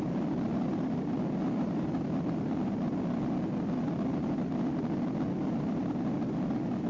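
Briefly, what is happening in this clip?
Boeing 767-300ER's jet engines heard from inside the cabin behind the wing, spooling up to takeoff power.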